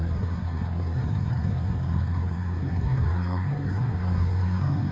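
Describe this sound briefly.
Diesel tractor engines running as tractors haul heavily loaded sugarcane trolleys, a New Holland 3630 among them, with a steady low engine hum.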